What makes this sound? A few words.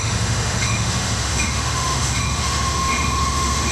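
locomotive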